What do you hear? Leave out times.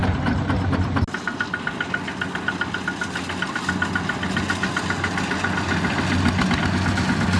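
Single-cylinder diesel engine of a Kubota RT155 two-wheel walking tractor running steadily with a fast, even beat.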